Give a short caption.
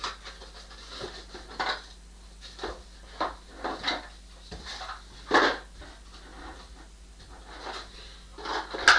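Irregular knocks, bumps and clatter of stored items being shifted and pulled out of the top compartment of a wooden wardrobe.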